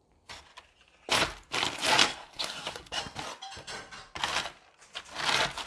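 Green plastic scoop scraping and digging through gritty potting mix with masa (granular decomposed granite) in a plastic tub: a run of rough, gravelly scrapes that starts about half a second in.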